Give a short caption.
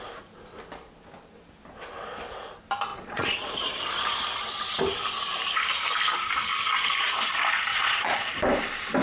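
Espresso machine steam wand steaming milk in a jug.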